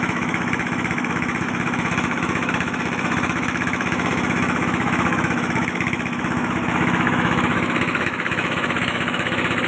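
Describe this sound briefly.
An engine running steadily with a constant, even hum that doesn't rise or fall.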